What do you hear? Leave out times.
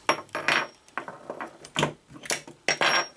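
Metal hand tools clinking against each other as they are rummaged through in a toolbox tray: a quick string of sharp clinks, some with a brief metallic ring.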